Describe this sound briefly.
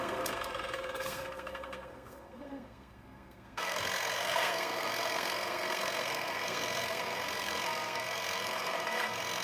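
Pillar drill press running and drilling into a metal block.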